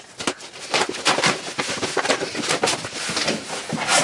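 A cardboard shipping box and its packaging being opened by hand: an irregular run of crackling and rustling with small clicks and scrapes.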